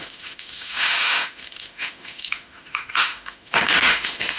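Small plastic diamond-painting drills and their plastic bags and containers being handled: a brief crinkly rustle about a second in, then scattered sharp clicks and rattles, with a cluster near the end.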